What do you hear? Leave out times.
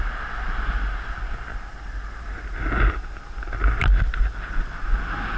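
Airflow buffeting the microphone in paraglider flight.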